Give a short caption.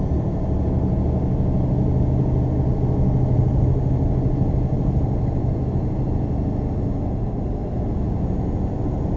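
Semi-truck's diesel engine and tyre noise droning steadily in the cab at highway cruising speed.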